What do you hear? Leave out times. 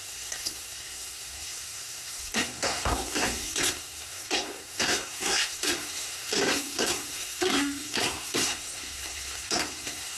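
Crab meat frying in oil in a stainless steel pan, with a steady sizzle.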